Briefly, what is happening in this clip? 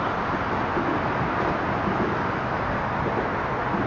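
Steady rumble of a diesel freight train approaching in the distance, mixed with passing road traffic.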